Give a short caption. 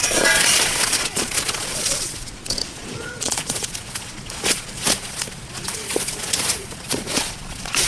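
Irregular sharp knocks of a dodos chisel blade striking an oil palm's bunch stalk and fronds, with rustling as the fruit bunch and dry fronds are handled on the leaf litter.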